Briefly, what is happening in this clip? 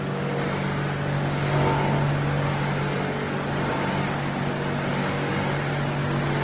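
PE/PP film washing line running.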